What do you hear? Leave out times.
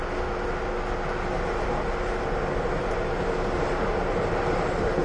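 Tokyu Den-en-toshi Line commuter train running, heard from inside the front car.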